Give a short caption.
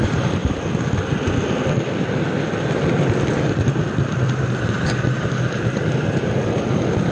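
A model train rolling along the track, heard from a camera car in the train: a steady rattling rumble of wheels on rails with dense clicking, and a wavering higher squeal in places.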